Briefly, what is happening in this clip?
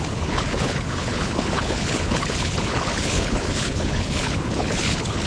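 Shallow ocean surf washing over sand: a steady rush of water and fizzing foam.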